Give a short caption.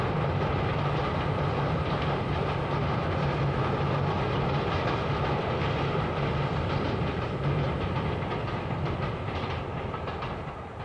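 Freight train hauled by an Adtranz locomotive crossing a steel trestle viaduct: the wagons rumble steadily with a running clatter of wheels over rail joints.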